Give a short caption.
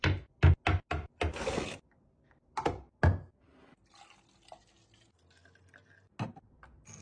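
Bathroom items being handled and set down on hard surfaces: a string of short clicks, taps and knocks of plastic and ceramic pieces.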